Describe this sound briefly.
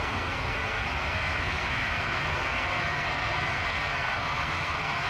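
Twin-engine widebody jet airliner's engines at high thrust during the takeoff roll: a steady low rumble with a hiss over it.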